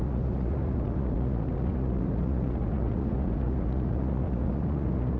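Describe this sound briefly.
Onboard noise of a NITRA 22 V8 powerboat running at speed: engine, wind on the microphone and rushing water blend into one steady, low-heavy roar with no distinct knocks or changes.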